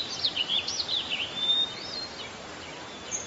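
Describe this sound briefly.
Birds chirping and singing, with many short calls and trills, over a faint steady background hiss.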